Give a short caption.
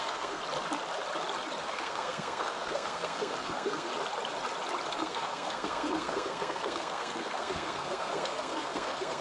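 Small rocky pocket-water stream running steadily over stones and riffles, a continuous rushing, gurgling flow.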